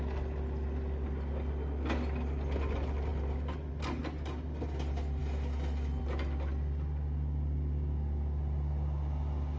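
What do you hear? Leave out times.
Mini excavator's diesel engine running steadily while the machine slews and works its boom and arm, with a few sharp clunks from the arm and bucket.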